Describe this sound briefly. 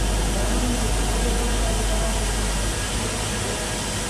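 Steady machinery noise in a food-processing hall: an even hiss with a faint steady hum from the plant's stainless-steel processing equipment.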